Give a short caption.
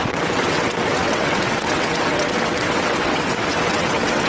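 Steady rain falling.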